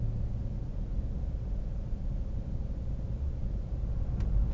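Steady low engine rumble heard from inside a truck cab in slow traffic, with a faint steady hum above it and two light clicks near the end.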